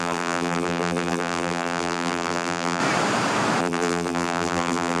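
Steady rush of rough lake surf breaking on a sandy beach, with faint voices of a crowd over it.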